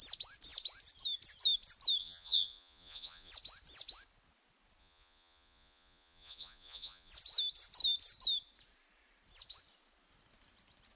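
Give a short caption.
Coal tit singing.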